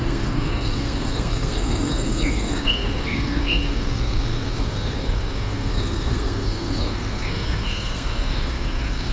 水上巷, 埔里鎮桃米里 - Bird calls
Bird calls, Traffic noise, Stream
Puli Township, 水上巷